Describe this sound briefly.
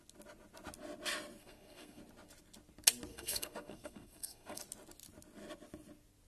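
Fingers handling a smartphone and its plastic screen film: scattered taps, clicks and rustling.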